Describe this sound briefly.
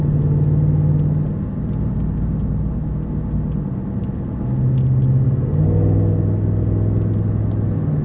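Ram pickup truck's engine and road rumble heard from inside the cab while towing a trailer.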